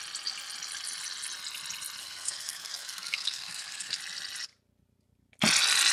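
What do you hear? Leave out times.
Aerosol can of shaving cream spraying foam with a crackly hiss, the can nearly empty.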